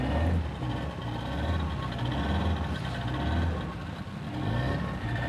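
Outboard motor running steadily, driving a wooden fishing boat along a river, with a strong low hum.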